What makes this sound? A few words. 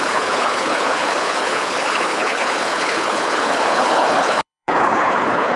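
river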